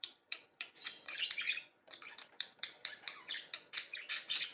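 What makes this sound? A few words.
budgerigar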